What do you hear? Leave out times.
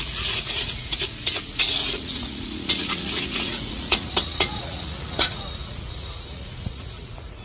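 Flat metal spatula stirring and scraping a potato, peanut and curry-leaf mix around a large iron kadhai while the oil sizzles.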